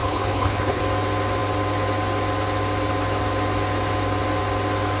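Sieg C3 mini metal lathe running at steady speed, a constant motor hum with a whine, while 240-grit abrasive paper is held against the spinning stainless steel cone. This adds an even hiss.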